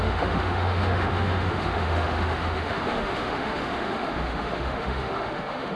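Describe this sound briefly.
Loud, steady rushing water, as of a waterfall or fast cascading stream.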